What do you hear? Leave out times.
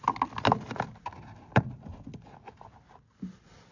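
Irregular clicks, taps and scrapes of a plastic measuring cup being handled and set down on the sheet-metal floor of a furnace cabinet.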